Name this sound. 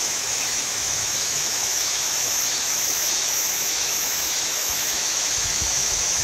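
cicada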